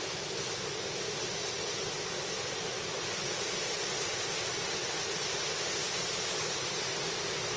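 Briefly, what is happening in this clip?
Heavy surf breaking continuously on a sandy beach, the waves raised high by typhoon swell. A steady wash of noise with no pauses.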